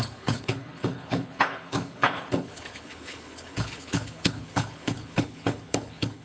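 Garlic, ginger and green chillies being pounded coarsely with a mortar and pestle: steady knocks at about four a second, with a pause of about a second midway.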